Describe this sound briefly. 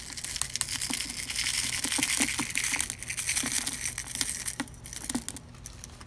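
Small blue goldstone stones pouring from a plastic cup into liquid resin: a dense crackling rattle of many small clicks, in several runs with short breaks between.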